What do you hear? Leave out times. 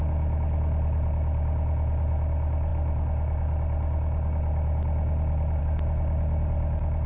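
Light aircraft's piston engine running steadily, heard from inside the cockpit.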